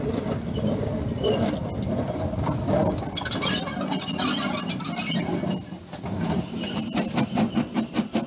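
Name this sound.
steam locomotive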